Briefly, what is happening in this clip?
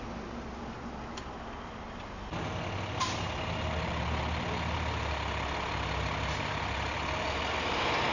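Diesel engines of heavy fire trucks driving past one after another.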